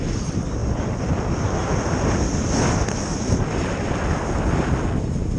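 Wind rushing over an action camera's microphone during a fast ski descent, a steady, loud buffeting rumble, with the skis running over groomed snow.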